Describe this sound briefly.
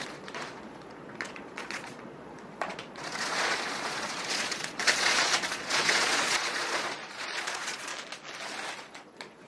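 Clear plastic packaging bags crinkling in irregular spells as cushion covers are pulled out and handled, with the soft rustle of the fabric.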